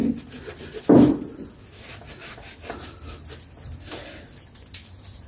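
Microfiber cloth rubbing and wiping a plastic fluid reservoir, cleaning it with acetone. A brief louder sound stands out about a second in.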